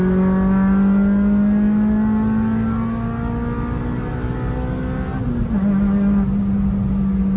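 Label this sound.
car engine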